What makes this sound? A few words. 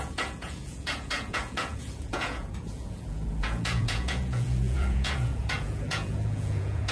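griddle spatula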